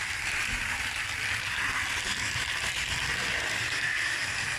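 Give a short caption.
Model diesel multiple unit running on the track.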